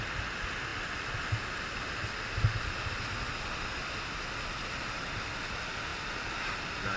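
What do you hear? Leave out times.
Mountain stream rushing over rocks: a steady, even rush of water.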